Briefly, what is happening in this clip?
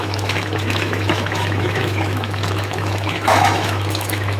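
Kitchen dishes and utensils clinking a few sharp times.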